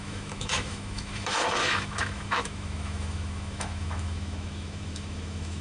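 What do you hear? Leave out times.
Small plastic-and-metal clicks and a brief scrape from a Samsung 3510 mobile phone being taken apart by hand with a metal pick.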